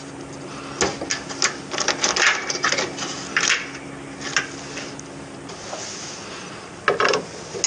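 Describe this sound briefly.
Hand tools working on wiring and screws inside an electrical cabinet.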